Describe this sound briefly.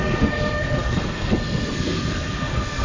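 A freight train of car-carrier wagons hauled by an E186 (Bombardier TRAXX) electric locomotive pulls out across a level crossing. The wheels rumble steadily and clack again and again over the rail joints, under a steady high whine that lasts throughout.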